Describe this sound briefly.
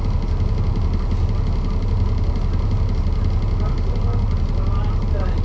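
Alexander Dennis Enviro400 double-decker bus's diesel engine idling steadily while the bus stands at a stop, heard from inside the bus, with a deep, even throb.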